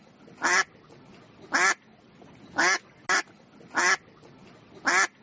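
A duck quacking in a series of short, harsh quacks, seven in all at roughly one a second, over a faint steady background hiss.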